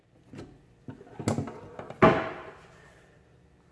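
Handling noises: a few light knocks, then a louder knock a little over two seconds in that rings briefly and fades.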